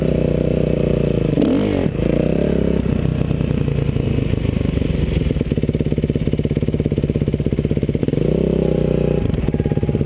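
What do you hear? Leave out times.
Dirt bike engines running at low speed.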